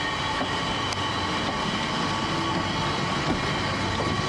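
Angels Flight funicular car rolling past on its rails: a steady running noise with a few light clicks.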